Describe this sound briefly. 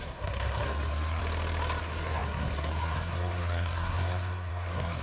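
Sonalika 42 DI tractor's diesel engine running steadily under load as it hauls a fully loaded sugarcane trolley.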